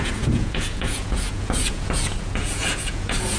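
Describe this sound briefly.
Chalk writing on a chalkboard: a faint, irregular run of short taps and scratches as the symbols of an equation are written.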